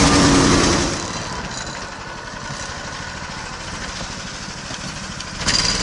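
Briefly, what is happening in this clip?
Engine of a small tracked motorized towing unit (motor-dog) pulling a sled through snow, running steadily.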